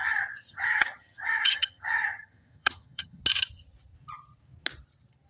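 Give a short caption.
Crows cawing over and over in runs of short, evenly spaced calls.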